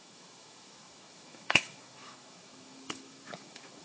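A quiet room broken by one loud, sharp snap-like click a little under two seconds in, then two fainter clicks about a second and a half later.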